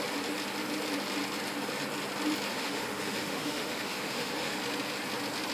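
Steady hum and hiss of aquarium aeration: an air pump buzzing while a stream of bubbles rises from an air stone.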